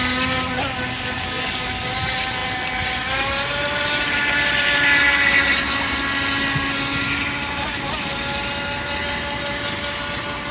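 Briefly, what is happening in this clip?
Electric motor and propeller of a Buddy Toys High Speed Boat 350 (FT007) radio-controlled speedboat, giving a steady high whine as it runs on the water.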